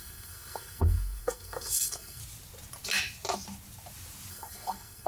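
Handling knocks and clicks as the mud motor's transmission is worked on to drain its oil, with one heavy low thump about half a second in and a sharp click about two and a half seconds in.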